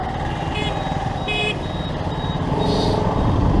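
Slow, congested road traffic heard from a motorcycle: engines running, with two short horn beeps, the second about one and a half seconds in.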